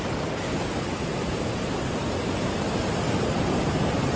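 Ocean surf breaking and washing up the beach in the shallows: a steady rushing noise that swells slightly toward the end.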